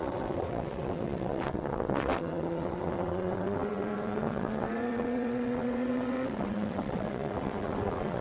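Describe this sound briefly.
Yamaha FZ8's inline-four engine running on the road, its pitch climbing under throttle and dropping back at each upshift, over steady wind noise.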